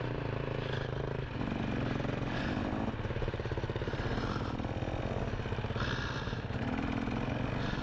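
GasGas dirt bike engines running at low speed across grass, the rider's own bike closest, with the revs rising and falling a few times.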